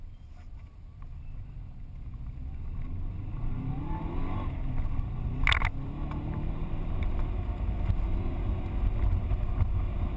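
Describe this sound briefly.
Subaru Impreza GT rally car's engine, heard from inside the car at race pace, revving up and down through the gears with scattered sharp knocks and ticks from the road.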